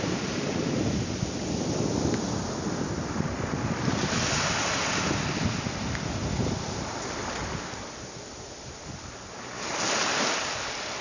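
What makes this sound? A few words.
waves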